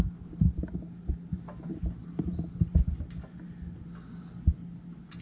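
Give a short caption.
Light knocks and a few sharp clicks as a metal bracket and screws are handled against an aluminum step platform, over a steady low hum.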